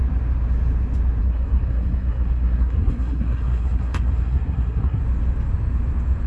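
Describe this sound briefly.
Shinkansen bullet train heard from inside the passenger car: a steady low rumble of the train running on the track.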